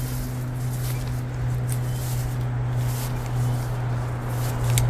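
Footsteps and light rustling on dry ground, with a few sharp crackles near the end, over a steady low hum.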